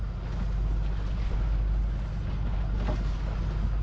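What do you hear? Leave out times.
Steady low hum of a fishing boat's onboard machinery, with a few short clicks and knocks here and there.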